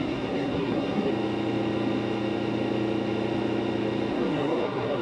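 Landis 3RH universal cylindrical grinder running with its grinding wheel spinning: a steady machine hum with several constant tones.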